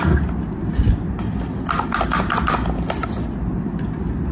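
Light clicks and rattles from handling the metal case of a precision screwdriver kit, with the bits and magnetic screwdriver handle sitting in its tray. A quick run of about six clicks comes about two seconds in.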